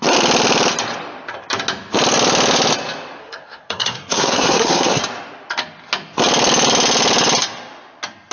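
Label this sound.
impact wrench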